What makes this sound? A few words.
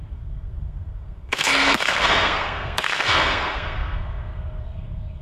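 rifle gunshots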